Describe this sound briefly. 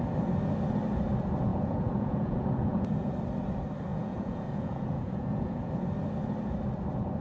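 Car driving along a road at speed: steady engine and tyre-on-asphalt road noise.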